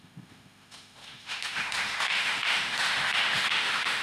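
Light, scattered applause from a small audience: a soft patter of clapping swells in about a second in, with a few individual sharp claps standing out.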